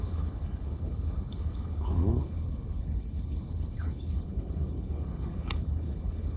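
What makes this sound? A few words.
insects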